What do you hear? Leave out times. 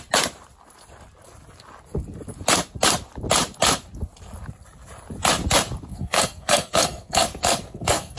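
Competition handgun fire through a stage run: shots mostly in quick pairs and short strings, broken by pauses between positions.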